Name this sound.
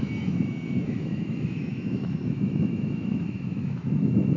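RC plane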